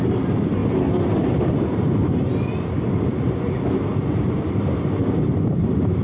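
EMU electric local train running at speed, heard from its open door: a steady rumble of wheels on rail with wind buffeting the microphone.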